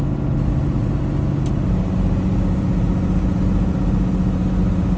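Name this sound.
truck engine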